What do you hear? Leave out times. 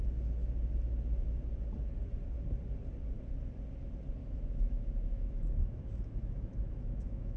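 Steady low rumble of a car driving, heard from inside the cabin: engine hum and tyre noise on a wet road.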